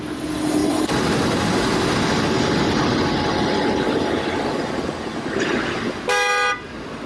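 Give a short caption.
Two sharp clicks.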